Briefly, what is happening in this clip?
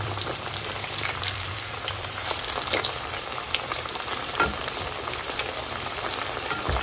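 Breaded pork chops frying in a pan of hot oil: a steady sizzle full of crackling, with a few sharp clicks as the chops are turned with metal tongs.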